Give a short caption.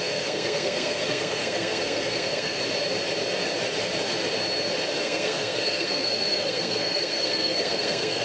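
MiG-15 jet fighter's turbojet engine running steadily in flight, heard from inside the cockpit under the canopy as a constant rush of engine and airflow noise with a thin, steady high whine.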